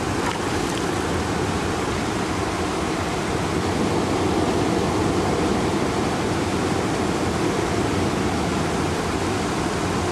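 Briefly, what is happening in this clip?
Steady rush of river water spilling over a low weir, an even noise without breaks.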